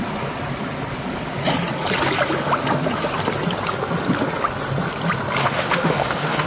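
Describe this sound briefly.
Shallow stream running over rocks, with irregular splashing as a large fish is handled and rinsed in the water.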